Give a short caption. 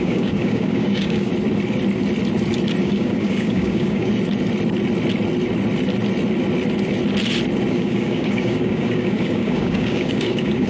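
Steady wind and rolling noise picked up by an action camera on a road bike moving at about 22 to 30 km/h: a constant low rumble from the tyres on asphalt and air over the microphone, with a few short bursts of higher hiss.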